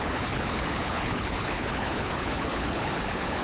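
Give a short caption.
Fast-flowing floodwater from heavy rain rushing past in a steady, loud, unbroken rush of water.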